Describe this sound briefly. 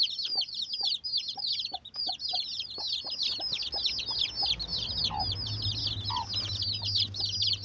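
A brood of domestic chicks peeping.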